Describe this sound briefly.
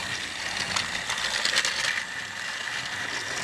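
Battery-powered TrackMaster toy engine and the plastic gearing of the walking bridge set running: a steady motor whine over rapid ratcheting clicks as the bridge walks the engine along.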